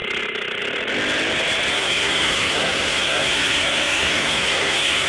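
Small motorcycle engine revving hard as the bike pushes through shallow water, with water splashing. The engine gets louder and rises in pitch about half a second in, then its pitch wavers up and down.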